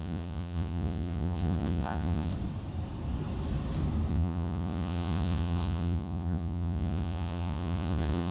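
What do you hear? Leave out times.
Steady low engine and road rumble heard from inside a car driving slowly along a rough lane.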